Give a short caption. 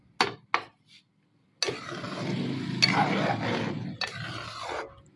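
Metal slotted spoon scraping fried chicken pieces from a bowl into a metal pot of thin sauce and stirring them in. There are several short scrapes.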